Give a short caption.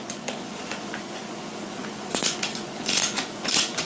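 Small metal tools and parts clicking and clinking as an RC truck's rear leaf spring and axle are fitted by hand. There are a few isolated clicks.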